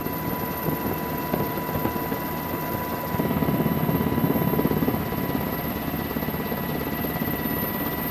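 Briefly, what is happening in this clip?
Helicopter rotor and engine noise.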